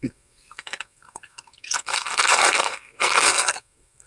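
Dogs crunching cake: a few faint clicks, then two bursts of crunching, about two and about three seconds in.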